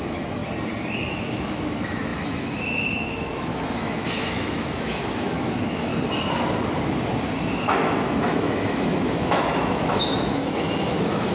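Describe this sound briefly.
New York City subway train running, its steel wheels squealing in many short high-pitched bursts over a steady rumble.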